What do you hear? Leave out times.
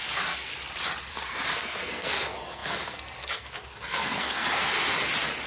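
Small waves washing up onto a pebble beach.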